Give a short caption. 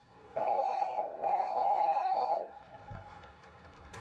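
Ravenglass & Eskdale Railway steam locomotive Northern Rock working, a steady rushing hiss with a low hum.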